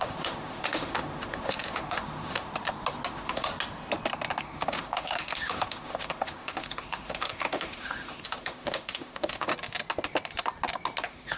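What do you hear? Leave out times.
Crinkly plastic bag crackling and rustling in irregular bursts as a chocolate Labrador puppy paws, digs at and bites it, with paws scratching in dirt.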